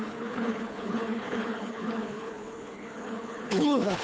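Steady insect-like buzzing, as of bees, wavering slightly in pitch. Near the end a loud splash as a man bursts up out of the water with a gasping cry.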